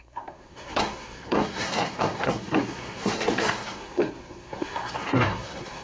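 A string of irregular soft knocks and rustles from a person handling a booklet and a backpack on a bed.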